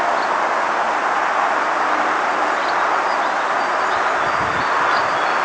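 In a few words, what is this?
ambient noise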